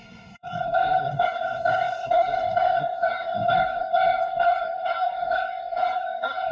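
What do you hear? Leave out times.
Japanese level-crossing warning bell sounding its 'kan-kan' alarm.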